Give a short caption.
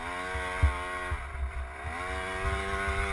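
KTM 50 SX's 49cc single-cylinder two-stroke engine, heard onboard while riding a motocross track.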